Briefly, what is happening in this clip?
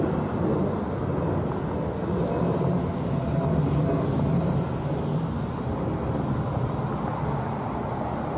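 Jet airliner engines running at taxi power as the planes roll past on the taxiway.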